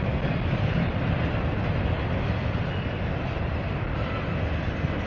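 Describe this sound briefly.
Double-stack intermodal well cars of a freight train rolling past, their wheels on the rails making a steady rumble.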